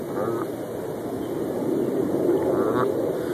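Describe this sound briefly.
Bird calls.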